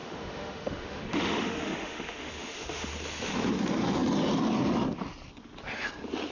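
Snowboard sliding and scraping over packed snow, with wind buffeting the microphone. A louder, rougher stretch comes about three and a half to five seconds in.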